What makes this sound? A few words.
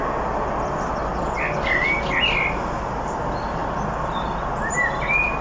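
blackbird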